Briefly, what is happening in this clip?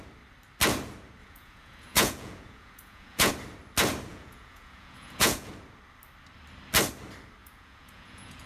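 Pistol shots on an indoor range, fired one at a time at irregular intervals.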